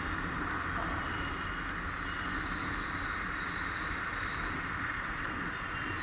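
A motorcycle riding at a steady speed: steady wind rush on the microphone with the bike's running and road noise underneath, unchanging throughout.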